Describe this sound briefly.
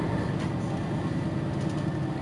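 Mercedes-Benz Citaro G C2 articulated bus idling at a standstill, its engine running steadily under a steady high whine.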